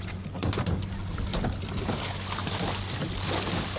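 Boat engine idling in neutral with a steady low hum, under irregular splashes and knocks of water as a king salmon is scooped into a landing net. Near the end a short whooping shout rises and falls in pitch.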